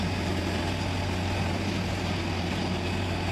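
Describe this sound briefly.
Diesel engine of a Plasser Unimat track-tamping machine running steadily: a loud, constant low hum that holds at the same level throughout.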